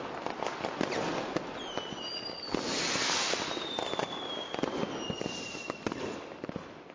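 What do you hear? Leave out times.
Fireworks crackling and popping in a dense barrage.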